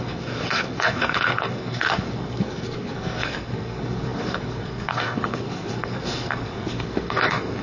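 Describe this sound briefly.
Plastic dog treat-puzzle toy clicking and clattering as a dog noses its sliding covers and bone-shaped blocks about: irregular light clicks and knocks, with a few short clusters of rattling.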